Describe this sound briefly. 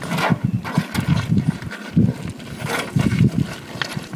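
Loose pebbles crunching and clattering in an irregular patter of short clicks as a puppy scrambles and rolls about on them.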